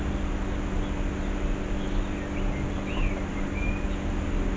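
Steady background hum and low rumble, with a few faint bird chirps about three to three and a half seconds in.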